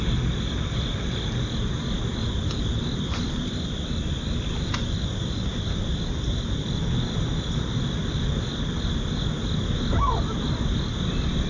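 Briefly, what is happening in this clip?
Insects trilling in a steady, even chorus with a fast regular pulse, over a constant low rumble.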